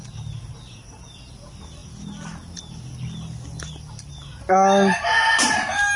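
Gamecocks crowing and clucking. It is faint at first, with a loud, drawn-out call starting about four and a half seconds in.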